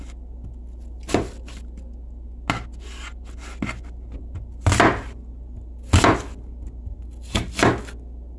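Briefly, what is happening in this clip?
Chef's knife slicing apples on a plastic cutting board: over a dozen sharp chops of the blade meeting the board, at an irregular pace with pauses between runs of cuts.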